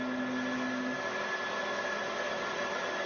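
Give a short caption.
Small CNC milling machine running with a steady whine and hiss.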